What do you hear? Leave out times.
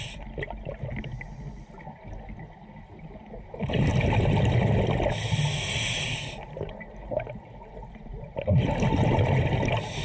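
Scuba diver breathing through a regulator underwater.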